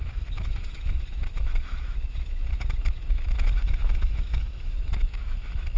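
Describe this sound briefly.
Wind buffeting the microphone and the low rumble of a mountain bike rolling over a rutted dirt road.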